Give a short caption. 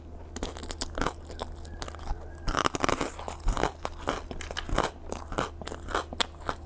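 Close-up crunching and biting of small hard frozen sweets, many sharp crunches in quick succession.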